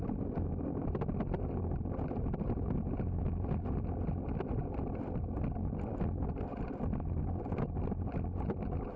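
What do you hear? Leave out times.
Wind buffeting the microphone of a camera riding on a moving bicycle: a loud, steady low rumble with frequent clicks and rattles from the bike over the pavement. Road traffic runs alongside.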